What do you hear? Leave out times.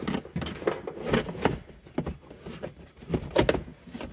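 Plastic interior trim pieces of a Toyota Prius being handled and fitted back into place.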